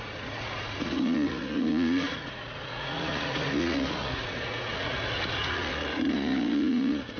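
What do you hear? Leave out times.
GasGas EC300 single-cylinder two-stroke dirt bike engine revving up and down in quick bursts, heard from the rider's seat.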